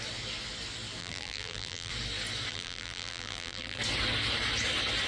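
Steady rain falling with an even hiss, which swells louder about three and a half seconds in.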